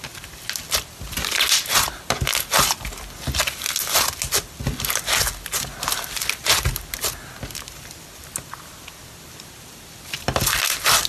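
Black clay-based slime with foam beads mixed in being stretched, pressed and kneaded on a table: irregular bursts of crackling, crunching pops. It goes quiet for a couple of seconds about two-thirds through, then crackles again near the end.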